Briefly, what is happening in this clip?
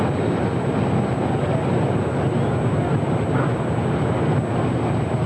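Steady, unbroken rumble of stock car engines running around the track, heard from a distance.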